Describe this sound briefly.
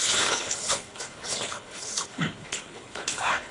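Close-up eating sounds: chewing and lip smacking, heard as irregular wet clicks and smacks, as someone eats rice and smoked pork with their fingers.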